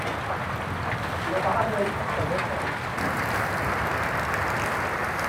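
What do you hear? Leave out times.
Hail falling in a steady, dense patter of hailstones striking the ground and plants.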